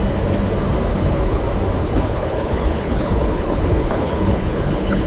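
Go-kart engines idling with a steady low rumble.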